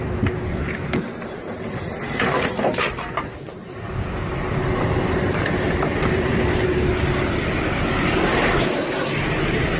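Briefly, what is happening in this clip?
Outdoor vehicle noise with an engine running steadily.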